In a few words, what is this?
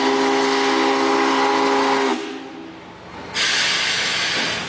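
steam whistle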